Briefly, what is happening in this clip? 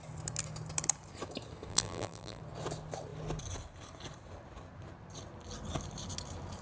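Close-miked biting and crunching of crushed and powdery molded ice, chewed in big bites: a stream of crisp, crackling crunches.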